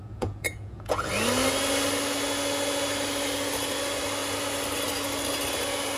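Electric hand mixer beating eggs in a bowl: after a couple of clicks, its motor starts about a second in, the whine rising as it spins up and then running steadily.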